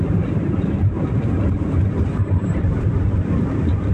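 Steady road and engine noise inside a moving car's cabin, with a strong low rumble.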